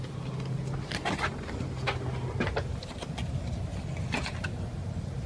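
A paper flyer being tucked into a metal lever door handle: several short, sharp clicks and rattles of the handle with paper handling, in small clusters.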